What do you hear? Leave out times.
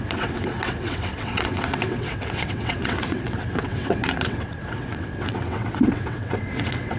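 Handling of a Brother inkjet printer's plastic ink absorber box: scattered clicks, knocks and scrapes of plastic as the housing is fitted together and its felt pads are pushed in with a screwdriver.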